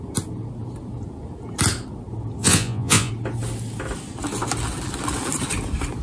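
Sharp fingernail clicks, three of them strongest around the middle, then a crinkling rustle in the second half: the plastic backing being picked at and peeled off a windshield repair kit's adhesive disc close to the microphone.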